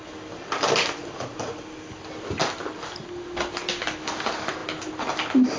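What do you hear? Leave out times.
Crinkling and rustling of a plastic bag of dry cat food as a cat grabs it in its teeth and drags it out of a cardboard box, with scattered clicks and scrapes.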